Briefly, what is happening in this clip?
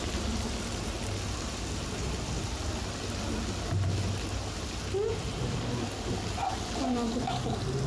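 Diced potatoes frying in oil with onion-tomato masala in a nonstick kadai.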